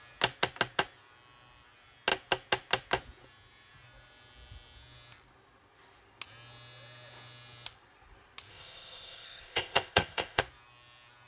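Cordless hair trimmer motor and blade running with a steady buzzing hum, tested after its loose battery connections were resoldered. It stops twice for about a second and starts again, with a switch click each time. Groups of four or five quick, sharp knocks come four times over the hum, the loudest sounds.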